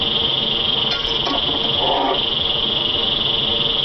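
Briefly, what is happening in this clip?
Steady high-pitched insect chorus, crickets or similar, running on without a break.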